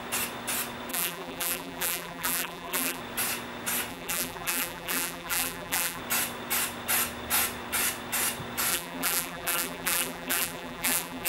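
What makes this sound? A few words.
spray paint can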